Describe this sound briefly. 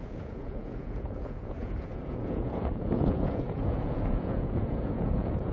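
Wind noise on the microphone on the open deck of a ferry underway, over the low, steady noise of the moving boat.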